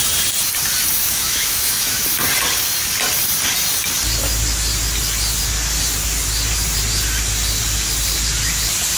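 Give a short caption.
Summer forest ambience.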